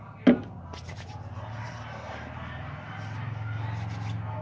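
A sharp knock about half a second in, then a soft, steady rustle of hands rubbing together, slick with hair oil, over a low hum.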